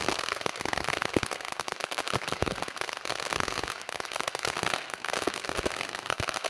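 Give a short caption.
Ground fountain firework burning.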